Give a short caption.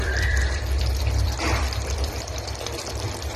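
Tomato sauce simmering gently in a pan of chicken: a steady soft hiss with many tiny pops, over a low hum.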